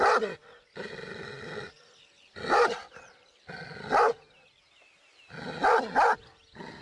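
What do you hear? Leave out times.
Kangal shepherd dog barking.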